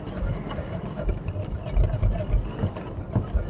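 Wire whisk stirring dry flour and spices in a glass bowl: continuous soft swishing with a light rumble and occasional short clicks.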